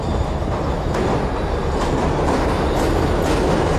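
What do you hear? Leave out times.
New York City Subway R160 train (Alstom-built cars) pulling into a station.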